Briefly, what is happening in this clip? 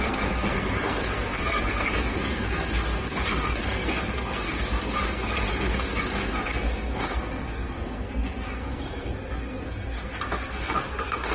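Mobile wine bottling line running: a steady machine hum with a few steady high tones over it, and quick clicks and clinks of glass bottles moving along the conveyor through the filler and capper.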